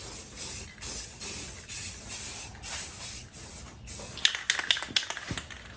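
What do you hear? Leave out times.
Aerosol spray cans of primer hissing in short, repeated bursts with brief breaks between passes.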